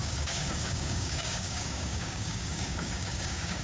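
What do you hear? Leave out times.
Steam tank locomotive TKh 05353 starting away with a train.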